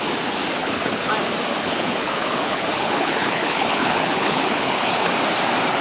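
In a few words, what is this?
creek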